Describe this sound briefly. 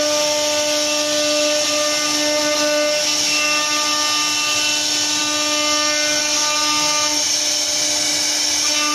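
CNC router spindle running at a steady high whine as its bit carves relief into a wooden board, over the hiss of the cutting.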